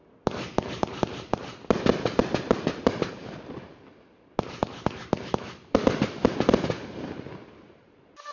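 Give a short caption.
Alien Attack consumer firework cake firing a run of about ten volleys.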